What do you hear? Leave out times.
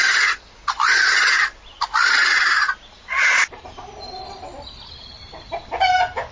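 Helmeted guineafowl give a series of loud, harsh repeated calls.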